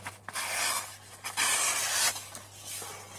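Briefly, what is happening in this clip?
Spyderco Manix 2 XL folding knife's S30V blade slicing through a sheet of paper in several long strokes.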